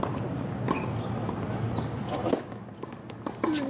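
A tennis ball being bounced on a hard court before a serve, then hit by a racket with a sharp pock about two and a half seconds in, followed by fainter hits and bounces of the rally.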